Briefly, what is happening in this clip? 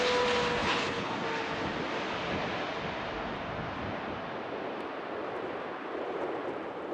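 Boeing 777 twin-jet on final approach with gear down, passing low overhead.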